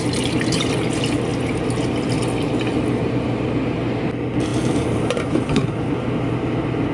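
Water poured from a container into a pot of chicken and rice, over a steady low hum. A few sharp clicks follow in the second half as a glass lid is set on the pot.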